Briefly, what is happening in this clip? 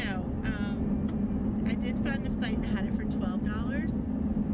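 A woman talking over the steady drone and road noise inside a moving car's cabin.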